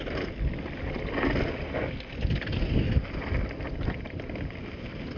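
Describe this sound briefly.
Mountain bike descending a dirt trail at speed: a steady rumble of wind on the microphone and tyres on dirt.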